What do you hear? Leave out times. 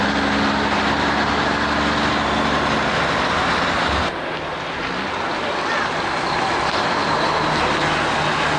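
Heavy diesel truck engine running at low speed and revving up and down as the truck manoeuvres.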